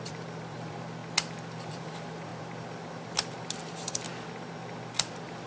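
Paper snips cutting small V-notches into the ends of cardstock strips: three sharp snips about two seconds apart, with a few lighter clicks of the blades between them.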